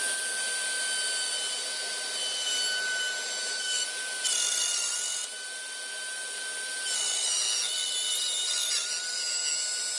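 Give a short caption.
Bosch plunge router starting up and routing an arc through a wood panel on a circle-cutting jig: a steady motor whine under the cutting noise.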